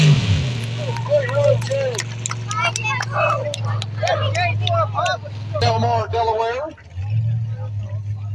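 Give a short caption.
Mud bog truck's engine running hard at high, steady revs as it drives through the mud pit.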